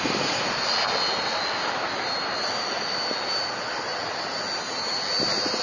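The twin brushed electric motors and three-blade propellers of a micro RC P-38 whining high and steadily in flight, the pitch wavering slightly, with wind buffeting the microphone underneath.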